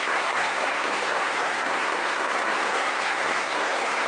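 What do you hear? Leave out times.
Concert audience applauding, steady and sustained.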